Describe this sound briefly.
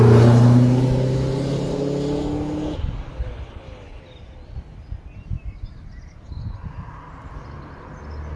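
Cars driving past on a short straight road.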